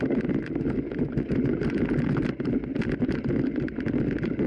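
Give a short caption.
Mountain bike ridden fast over rough trail: a steady rumble of tyres on the ground with constant small knocks and rattles from the bike.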